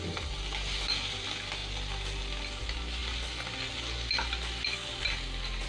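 Oil sizzling steadily in a kadhai as soaked poha (flattened rice) is tipped in from a glass bowl onto the frying onions and potatoes, with a few sharp taps, the loudest about four seconds in.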